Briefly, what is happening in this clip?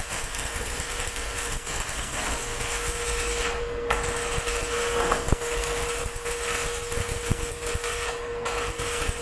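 Electric arc welding on steel beams.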